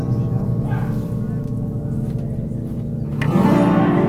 piano strings played with sticks in an open living space constructed by rolf tepel. nearby a martial arts group rehearsing movements
soundmap nrw - social ambiences and topographic field recordings